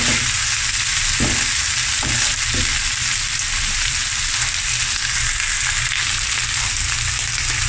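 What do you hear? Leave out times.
Boerewors fried rice sizzling in a hot black pan while a wooden spatula tosses and scrapes it, with irregular scraping and knocking strokes throughout over a steady sizzle.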